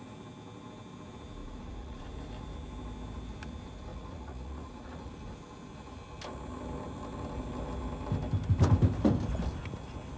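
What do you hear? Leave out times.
Pickup truck driving: a steady low rumble of road and engine noise.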